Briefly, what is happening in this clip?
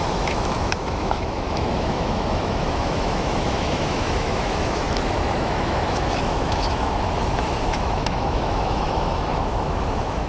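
Loud, steady rush of falling and churning whitewater from a waterfall, a dense unbroken roar with no pauses.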